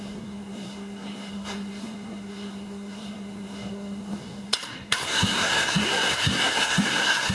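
Chevrolet B15D2 1.5-litre four-cylinder engine turned over by its starter motor for a compression test of the third cylinder. For about five seconds there is only a steady low hum. A click follows, then the starter whirs with a regular pulse about twice a second as the engine cranks.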